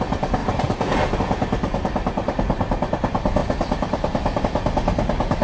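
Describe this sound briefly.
Indian passenger train running at speed, heard from an open coach door: a steady rumble with a rapid, even clatter of wheels on the rails.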